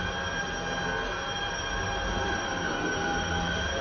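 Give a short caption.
Upright vacuum cleaner running on carpet: a steady motor whine with several high tones that waver slightly in pitch.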